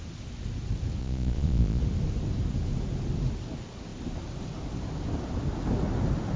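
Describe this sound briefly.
Thunder.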